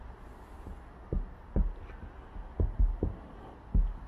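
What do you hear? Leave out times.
Footsteps of a person walking in snow: a run of muffled low thuds at an uneven walking pace, some in quick pairs.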